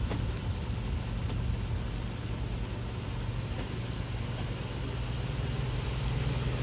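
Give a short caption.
Walker diesel railcar running along the narrow-gauge line, heard from on board: a steady low drone over running noise.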